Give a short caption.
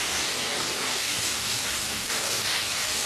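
Steady, even hiss with no distinct sounds standing out.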